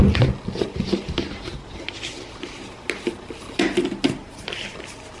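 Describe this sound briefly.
Scattered knocks, taps and rustles of handling things on a table, starting with a plastic baby bottle handled on the tabletop.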